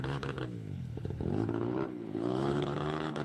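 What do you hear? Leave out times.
Dirt bike engine revving hard, its pitch dipping and climbing back up several times as the throttle is eased and opened again.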